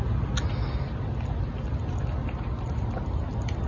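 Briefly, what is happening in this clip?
Cat eating chicken from a plate: faint chewing clicks now and then over a steady low rumble.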